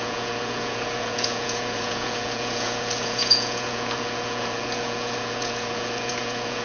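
Steady low hum made of several level tones, with a few faint clicks and one sharp click about three and a half seconds in.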